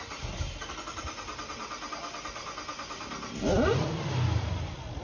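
Jeep Grand Cherokee Trackhawk's supercharged 6.2-litre Hemi V8, fitted with a smaller supercharger pulley and an E85 tune, cranking on the starter with an even pulsing for about four seconds, then catching and flaring up with a rising supercharger whine and a deep rumble.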